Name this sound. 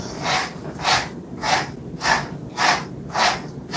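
dog brushing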